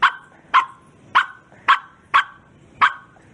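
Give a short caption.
Bearded collie barking.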